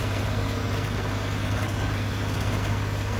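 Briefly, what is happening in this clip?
Tractor engine running steadily while pulling a John Deere 327 small square baler through the hay, heard from inside the cab as an even, loud drone with the baler's machinery running underneath.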